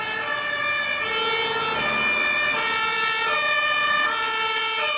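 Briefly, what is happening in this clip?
Several German two-tone emergency-vehicle sirens (Martinshorn) sounding at once, each stepping back and forth between two pitches and out of step with the others.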